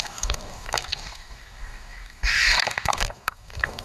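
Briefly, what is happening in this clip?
Sea water heard through a submerged camera housing: a steady muffled hiss with faint crackling clicks.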